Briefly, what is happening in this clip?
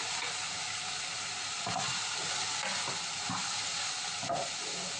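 Chopped green chillies and onions sizzling in hot oil in a nonstick kadhai.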